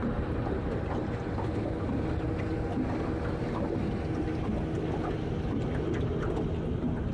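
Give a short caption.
Wind and water against a small boat: a steady low rumble with many small sharp taps of water on the hull.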